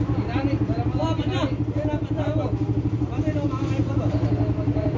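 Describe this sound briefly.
An engine running steadily, with indistinct voices talking in the background.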